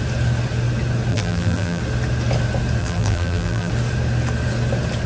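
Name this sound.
machine hum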